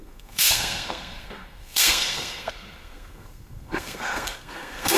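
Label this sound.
whip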